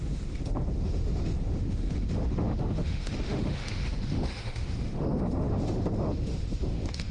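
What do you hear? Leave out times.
Wind buffeting the microphone of a camera carried on a moving bicycle: a steady low rumble, with scattered knocks and rattles from the bike.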